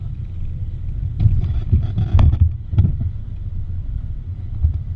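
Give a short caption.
Engine of an open-top 4x4 running at low speed over a rough dirt trail, a steady low rumble with scattered knocks and rattles from the bumps.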